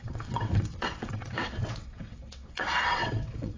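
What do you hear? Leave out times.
A plastic spatula stirring and scraping in a nonstick frying pan of chicken in simmering broth, with irregular knocks and light splashes.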